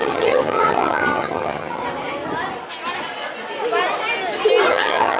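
Indistinct chatter of children and adults, growing louder and busier about four and a half seconds in.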